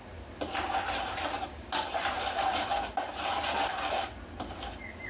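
Scraping and rattling of a utensil working in a ceramic bowl as flour is stirred into the gravy mixture, in three spells of about a second each, with a steady ringing tone through them.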